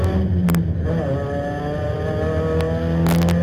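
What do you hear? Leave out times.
Rally car engine heard from inside the cockpit under hard acceleration, climbing in pitch through the gears.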